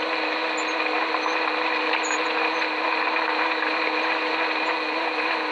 Mine 7 is the only active mine in Longyearbyen and provides the town with coal. The recordings are from in the mine. The noise level inside is immense and I recorded by using contact mics on the different infrastructure connected to the machinery. The field recording is a part of The Cold Coast Archive.